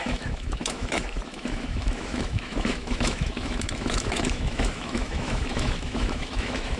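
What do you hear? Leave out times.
Mountain bike (Specialized Status) riding fast down bare rock slab: a steady low rumble of tyres on rock and air past the microphone, with frequent clicks and rattles from the bike over bumps.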